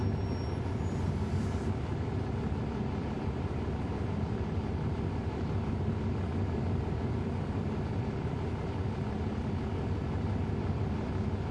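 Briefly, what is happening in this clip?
Cummins ISL9 diesel engine and radiator fan of a NABI 40-SFW transit bus, heard from the back seat inside the bus, running at a steady speed as one constant drone with no rise or fall in pitch. A few faint light ticks or rattles sound over it.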